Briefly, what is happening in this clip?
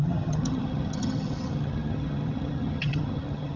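Sparse computer keyboard and mouse clicks as shortcut keys are pressed.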